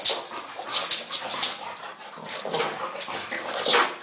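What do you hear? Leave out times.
Eight-week-old French bulldog puppy yapping in play: a string of short, high-pitched yaps, about seven in all.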